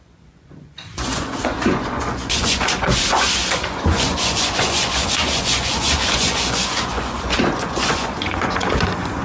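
Hands filling and pinching samsa dough and setting the pieces on a tray: rubbing and rustling with scattered soft taps and clicks, starting about a second in.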